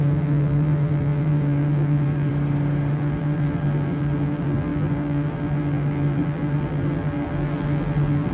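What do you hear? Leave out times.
Vacuum tanker truck's engine and pump running at a constant speed, a steady low drone that holds the same pitch throughout, while it sucks liquid manure out of an overturned trailer through a hose.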